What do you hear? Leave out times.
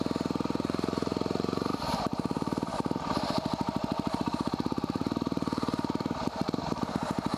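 Yamaha WR250R dual-sport motorcycle's single-cylinder four-stroke engine running steadily as the bike rolls along a dirt track, with a few short knocks and clatters spread through.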